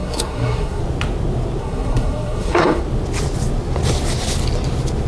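Plastic cap being twisted and pried off a new bottle of nail polish remover: a few sharp small clicks and handling sounds, with one brief louder higher-pitched sound about three seconds in.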